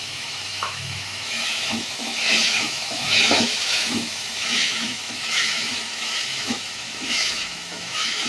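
Chopped onions and tomatoes sizzling in oil in a metal pan while a wooden spatula stirs them, with repeated swishing scrapes about once a second and a few light knocks of the spatula on the pan.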